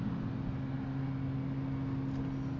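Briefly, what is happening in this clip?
An engine running steadily at one even pitch, with no change in speed.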